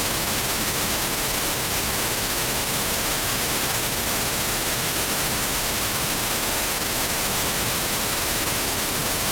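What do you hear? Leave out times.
Loud, steady static hiss, even and unchanging, strongest in the high frequencies.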